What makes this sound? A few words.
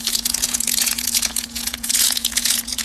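foil wrapper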